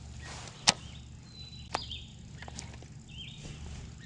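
Birds chirping in short, sweeping notes, with a sharp click about a second in and a softer click about two seconds in.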